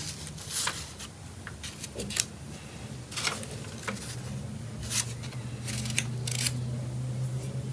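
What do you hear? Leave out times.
Paper sheets handled and laid down on a tabletop: faint scattered rustles and crisp ticks.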